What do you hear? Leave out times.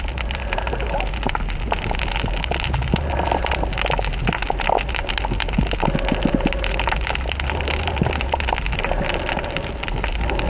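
Underwater reef ambience: a constant crackle of fine clicks.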